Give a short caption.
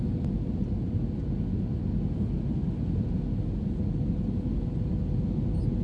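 Jet airliner cabin noise at a window seat: a steady low rumble of engines and rushing air, with a thin steady hum through it, as the plane descends toward landing.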